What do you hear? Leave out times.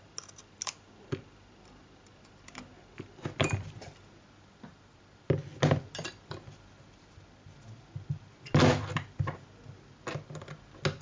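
Dense run of small clicks and ticks from a precision screwdriver working the tiny screws out of a Samsung Galaxy S8+'s inner frame, with the phone and small metal parts handled.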